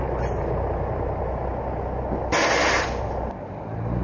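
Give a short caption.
Diesel truck engine pulling the truck to a stop under its Jake brake (engine compression brake).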